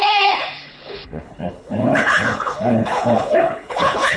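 A baby laughing in short bursts, then, after a cut, a dog's woofs and play noises mixed with laughter.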